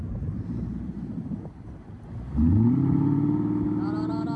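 Lincoln LS sedan's engine running, then revved hard about two and a half seconds in, held at high revs and easing off near the end.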